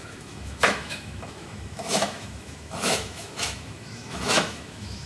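Knife chopping through hard galangal root on a cutting board: about six separate sharp knocks, spaced unevenly about a second apart.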